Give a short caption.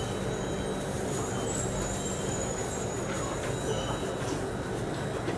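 Interior noise of a Singapore Circle Line MRT train pulling into a station.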